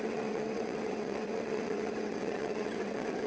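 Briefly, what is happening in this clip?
Kawasaki Ninja 250's parallel-twin engine running at a steady cruising speed, heard from a helmet camera over a constant rush of wind and road noise.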